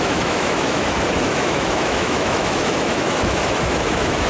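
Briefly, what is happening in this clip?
River rapids.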